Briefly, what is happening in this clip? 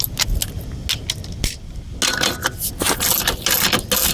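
Bicycle freewheel working as a ratchet wrench on a nut: its pawls click in quick irregular runs as the handle is swung back and forth.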